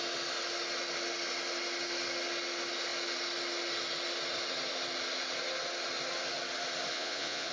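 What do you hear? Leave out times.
CNC router spindle running and its cutter milling wood: a steady whirring hiss with a low hum underneath.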